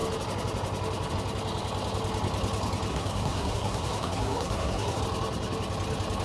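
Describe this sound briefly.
A wooden river boat's engine running steadily under way.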